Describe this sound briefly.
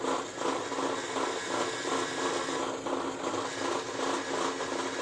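Bench drill press running, its 20 mm Forstner bit boring a flat-bottomed hole into a block of solid wood: a steady motor tone with a fast, even pulsing from the cut.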